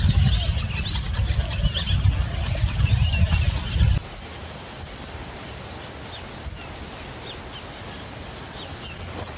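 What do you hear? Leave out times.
Many short, high bird calls over a low rumble and a steady high hiss.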